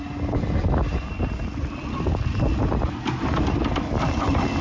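7¼-inch gauge miniature ride-on train running past close by, its wheels clicking and clattering over rail joints and points, the clicks coming thicker about three seconds in as it draws alongside. Wind rumbles on the microphone throughout.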